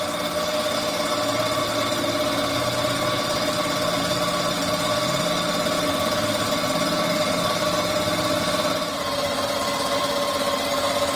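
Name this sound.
machinery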